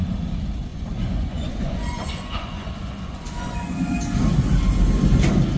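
Freight train boxcars rolling slowly past: a steady low rumble of steel wheels on the rails with occasional clanks, and faint wheel squeals in the middle.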